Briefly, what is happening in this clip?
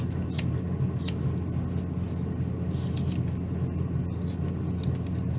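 Carving knife paring shavings from a basswood block: short, crisp scraping cuts at irregular intervals, over a steady low hum.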